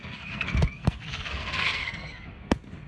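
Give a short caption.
Aerial fireworks display: shells bursting in quick succession with many sharp bangs.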